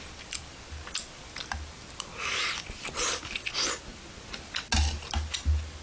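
Metal utensil clicking and scraping against a ceramic bowl of fried rice, with close-miked chewing and eating noises between the clicks. A heavier thump comes about five seconds in.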